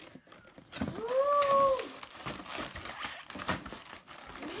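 A cardboard toy kit box being opened and its contents handled, with scattered rustles and clicks and one sharper click near the end. About a second in, a child hums a single note that rises and falls, the loudest sound here.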